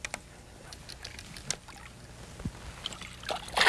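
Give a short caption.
A hooked largemouth bass splashing at the surface beside the boat as it is landed by hand.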